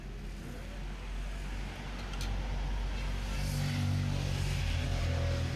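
A motor vehicle's engine running, getting louder about three and a half seconds in, with a couple of sharp clicks.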